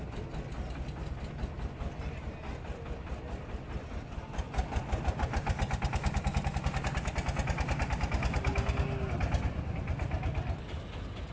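Engine of a cattle-carrying truck running with an even, rapid chug. It grows louder about four seconds in and eases back near the end.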